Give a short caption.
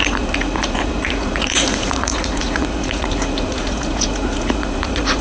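Tabby kitten chewing and crunching cat food, dry kibble mixed with wet chunks, in a steady run of irregular sharp clicks and crunches. A few louder crunches stand out.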